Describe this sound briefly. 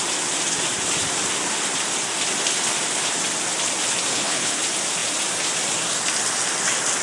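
Heavy rain coming straight down on a lawn and patio, a steady even hiss.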